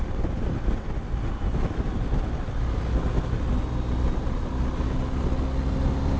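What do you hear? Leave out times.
BMW R 1250 GS boxer-twin engine running at highway speed, around 100 km/h, under steady wind rush. The engine note swells and climbs briefly several times as the throttle opens.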